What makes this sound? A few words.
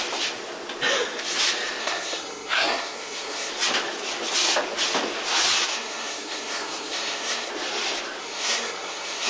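sparring arms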